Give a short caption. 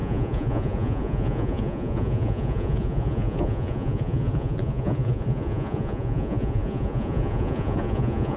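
Steady rain with scattered sharp clicks of drops striking, over a low steady hum.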